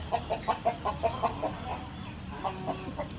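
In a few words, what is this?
chicken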